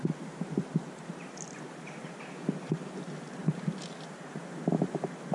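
River water sloshing and lapping around a wading angler's legs, with irregular soft splashes and some wind on the microphone.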